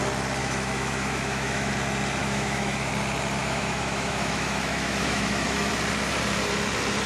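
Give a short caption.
Caterpillar crawler bulldozer's diesel engine running steadily at a constant pitch as the dozer pushes soil.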